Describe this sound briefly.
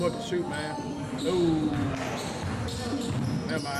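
Basketball dribbling, repeated bounces of the ball on a hardwood court, mixed with players' voices calling out during a pickup game.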